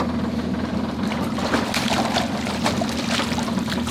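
A blue catfish fighting and splashing at the surface as it is hauled to the boat on a limb line and netted. Sharp splashes and knocks come over a steady low hum, the loudest a little under two seconds in.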